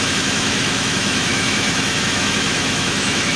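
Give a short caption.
Heavy road-repair machinery's diesel engine running at a steady drone, with no change in level.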